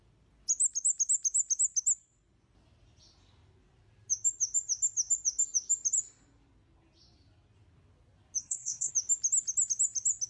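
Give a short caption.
Scarlet-backed flowerpecker singing.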